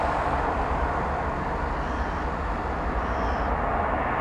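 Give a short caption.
Jet airliner engines running on the runway, a steady jet noise throughout.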